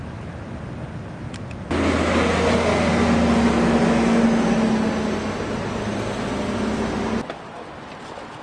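Street traffic: a motor vehicle's engine running close by, a steady low drone with a hum, that starts and stops abruptly about one and a half seconds in and near the end. Before and after it there is quieter street noise.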